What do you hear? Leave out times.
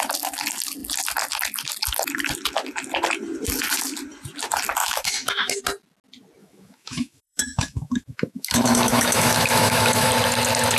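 Silicone whisk stirring thick batter in a glass bowl: quick wet clicking and scraping strokes.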